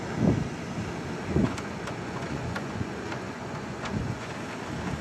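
Severe-storm wind, a steady rush with low gusts buffeting the microphone about half a second in, after a second and a half, and again around four seconds.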